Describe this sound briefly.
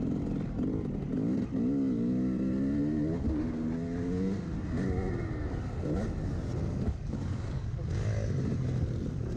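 Yamaha YZ250X two-stroke dirt bike engine revving hard, its pitch climbing again and again as the throttle is opened and the gears are run up, with wind on the microphone.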